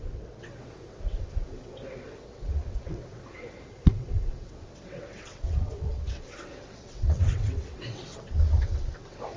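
A series of low, dull thumps about every second and a half, with one sharper knock about four seconds in, over faint murmuring voices.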